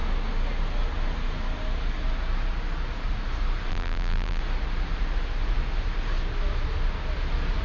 drunken homeless man at tram station uttering single vowels while tram arrives
soundmap d: social ambiences/ listen to the people - in & outdoor nearfield recordings